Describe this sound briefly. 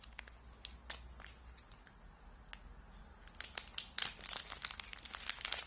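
Small clear plastic packaging bag crinkling as it is handled and opened to take out a lanyard.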